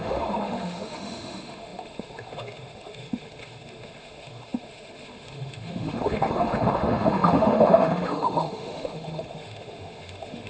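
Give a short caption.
Scuba diver's exhaled breath bubbling out of a regulator underwater.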